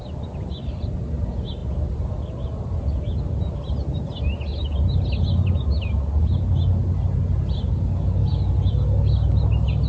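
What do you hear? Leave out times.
Outdoor ambience of many small birds chirping throughout.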